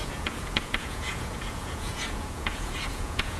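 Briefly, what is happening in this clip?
Chalk writing on a blackboard: faint scratching with a scatter of short, sharp taps as the chalk strikes and lifts from the board.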